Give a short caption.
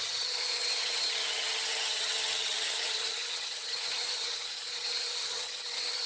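Angle grinder with a sanding disc on a rubber backing pad grinding rust off a steel meat cleaver blade: a steady high whine over the rasp of abrasive on metal.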